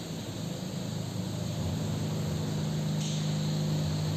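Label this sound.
machinery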